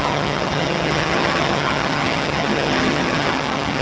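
Steady wash of splashing water in an indoor pool hall, as a row of dragon boat paddles strokes through the pool water at the edge.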